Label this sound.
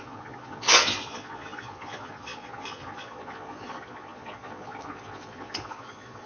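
ladle and pot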